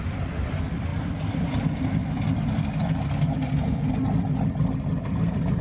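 Engine of an older car or truck running steadily at a low pitch as it drives slowly.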